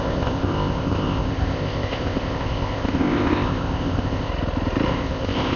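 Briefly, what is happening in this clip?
Yamaha YZ450F's four-stroke single-cylinder engine heard from on board while riding. The revs rise and fall constantly with the throttle.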